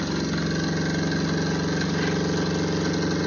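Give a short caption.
A few light clicks and taps as the engine's flywheel and belt are handled.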